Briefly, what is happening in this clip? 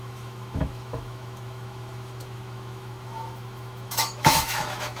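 Slotted metal spoon clicking and scraping against a frying pan as a tempering of dals, red chillies and curry leaves is stirred in sesame oil.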